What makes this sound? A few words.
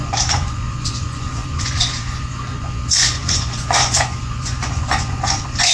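puzzle feeder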